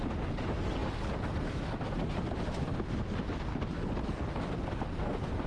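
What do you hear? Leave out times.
Strong wind rumbling on a GoPro's microphone, with water rushing and hissing past a slalom windsurf board sailing at speed over choppy water. It holds steady throughout.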